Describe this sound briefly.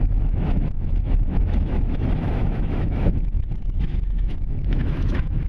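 Steady road and engine rumble of a moving car heard from inside the cabin while driving through a road tunnel, with a low hum under it.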